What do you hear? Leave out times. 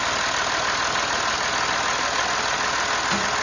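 Massey Ferguson tractor's diesel engine idling steadily, an even low chugging.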